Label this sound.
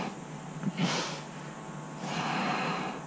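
breathing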